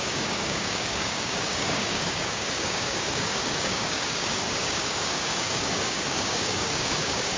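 Steady, even rush of a tall Alpine waterfall pouring onto rocks, heard from close by in its spray.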